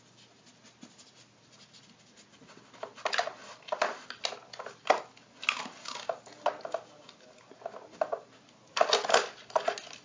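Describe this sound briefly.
A dog nosing and pawing at a hard plastic Nina Ottosson puzzle toy, its pull-out drawers and bone pegs clacking and rattling.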